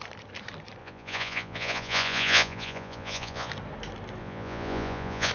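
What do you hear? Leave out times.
Plastic packet crinkling and rustling in irregular bursts as a replacement mechanical seal for a jet pump is pulled out of its packaging.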